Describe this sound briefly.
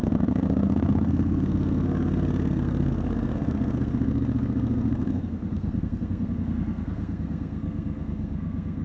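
Triumph Scrambler 1200 XC's parallel-twin engine pulling at low town speed, its revs rising and falling with throttle and gear changes.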